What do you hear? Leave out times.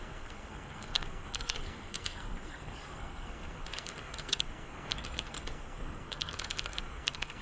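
Typing on a computer keyboard: bursts of rapid keystrokes with short pauses between them, as terminal commands are entered. A faint steady high-pitched whine runs underneath.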